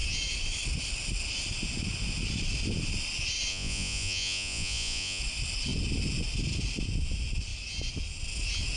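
Cicadas singing in a steady high-pitched chorus that swells every few seconds, with wind gusting against the microphone underneath.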